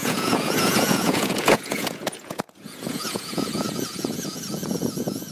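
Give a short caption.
Electric RC short-course truck driving hard: the stock brushed motor and drivetrain whine, the pitch wavering up and down with the throttle, over a rough, noisy rumble.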